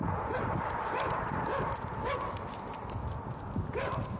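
A dog barking repeatedly, about two barks a second, with a pause of about a second and a half in the middle.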